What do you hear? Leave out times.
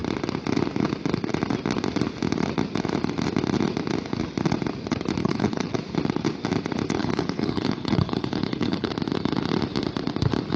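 Fireworks display: a continuous, dense barrage of bangs and crackling that goes on without a break.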